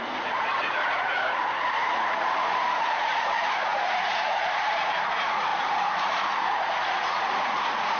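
Several superbanger race cars running hard round the track together, a loud, continuous drone of engines that slowly drops a little in pitch.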